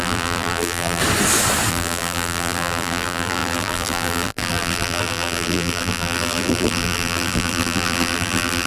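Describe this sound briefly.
A large fire-service truck's diesel engine running steadily, with voices in the background.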